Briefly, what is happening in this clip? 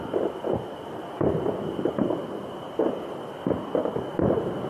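Aerial firework shells bursting in a rapid, irregular series of bangs, several at a time in the busiest stretches.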